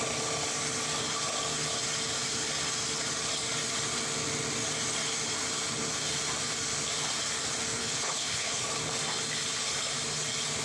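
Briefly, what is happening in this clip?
Steady, loud hissing machine noise of dry-dock work, running without a break.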